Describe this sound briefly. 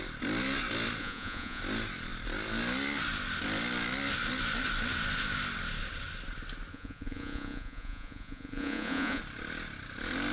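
A 250 cc KTM enduro motorcycle's engine, heard from the rider's seat, revving up and dropping back again and again as it accelerates through the gears.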